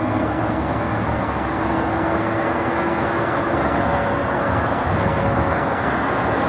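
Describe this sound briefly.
City bus running, heard from inside.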